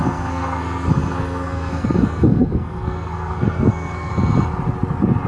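ZDZ 180 twin-cylinder two-stroke petrol engine of a large radio-controlled Extra 260 aerobatic model running steadily in flight, with its propeller. Gusts of wind buffet the microphone throughout.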